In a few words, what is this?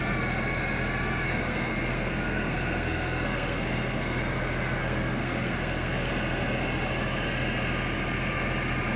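electric chainsaw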